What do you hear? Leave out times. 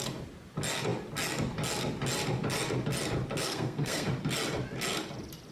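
Hand socket ratchet being worked on a bolt in quick back-and-forth strokes.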